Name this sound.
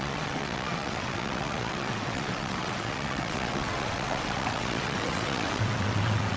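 ambient noise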